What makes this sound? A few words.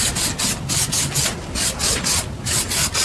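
hand rubbing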